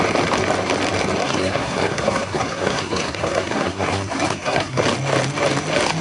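Vitamix blender running, chopping yellow tomatoes, lemon and yellow capsicum into a puree. The motor's note rises about four and a half seconds in, and the blender cuts off suddenly at the end.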